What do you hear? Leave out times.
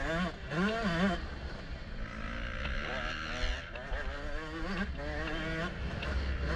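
Motocross bike engine ridden hard round a dirt track, revving up and easing off again and again, its pitch sweeping up with each burst of throttle and dropping back between them.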